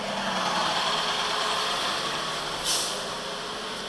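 Box truck's engine running as it turns close past, loudest about a second in and easing off as it pulls away, with a brief air-brake hiss about three seconds in.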